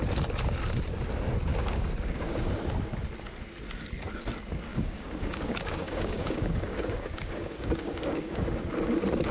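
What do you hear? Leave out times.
Mountain bike rolling fast down a dirt trail: a steady rumble of wind on the microphone and tyres on dirt, with rattles and knocks from the bike over bumps.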